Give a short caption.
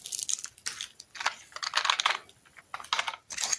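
Hands handling a white plastic egg-half, a small cardboard box and a lollipop.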